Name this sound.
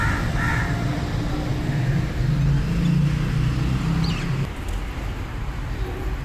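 crow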